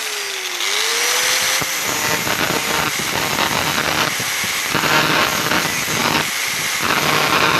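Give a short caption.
Small grinder with an abrasive disc grinding a piece of metal spoon into a lure blank: harsh grinding noise over the motor's whine. The tool is switched on and off several times, its whine rising as it spins up and falling as it winds down.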